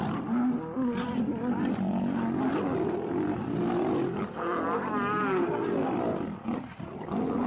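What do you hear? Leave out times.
Several lions fighting: a loud, continuous tangle of snarls, growls and roars.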